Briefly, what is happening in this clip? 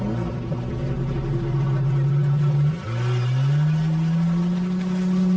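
Yamaha jet ski engine running steadily.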